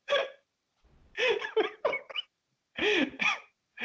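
A man laughing hard in a few short, breathless bursts with catches of breath between them.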